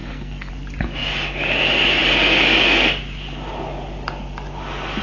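A click about a second in, then a two-second hissing draw of air through a Pulse 24 rebuildable dripping atomizer on a Pulse BF bottom-feeder vape mod, followed by a softer, breathy exhale of vapour.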